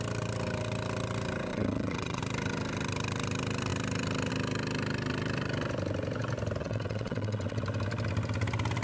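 Kubota ZT155 single-cylinder diesel engine on a walk-behind tractor running steadily under load while puddling a paddy, its pitch shifting slightly about one and a half seconds in and again about five and a half seconds in. The engine cannot reach full revs because a nut on the throttle stops the throttle lever.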